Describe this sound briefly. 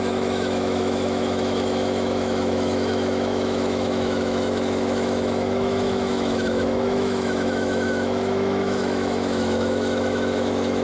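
Portable bandsaw mill's small engine running steadily under load as the band blade cuts slowly through a green ironbark log, the pitch sagging briefly now and then. The blade is blunt and the wood hard.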